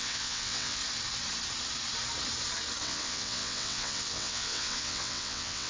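Chicken leg quarters sizzling on the grate over direct charcoal heat, a steady hiss.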